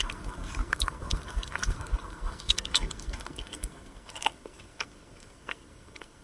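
Close-up mouth sounds of a person biting into and chewing a piece of raw fish sashimi: soft wet clicks and smacks. They come thickly for the first three seconds and grow sparse toward the end.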